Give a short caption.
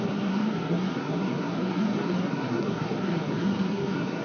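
Steady mechanical hum of a small motor running, with a whirring hiss under it and no change in level.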